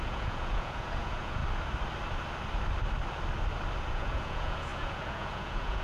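Steady low rumble of a fire engine's diesel engine idling.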